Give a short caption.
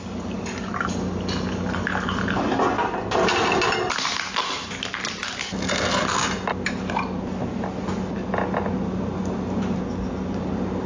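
Close-up kitchen and food sounds.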